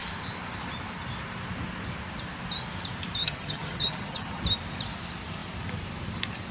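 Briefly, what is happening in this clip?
Outdoor ambience: a steady background rumble and hiss.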